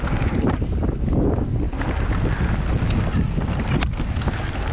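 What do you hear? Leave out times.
Wind rushing over a mountain biker's action-camera microphone during a fast descent on a dirt trail, mixed with tyre noise on the dirt and occasional sharp clicks and knocks from the bike.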